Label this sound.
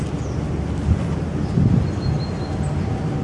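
outdoor ambience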